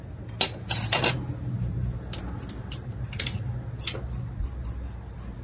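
Small steel parts and hand tools clinking and tapping against a cast-iron bench vise, with a quick run of clinks about a second in and a few single clicks after. A steady low hum runs underneath.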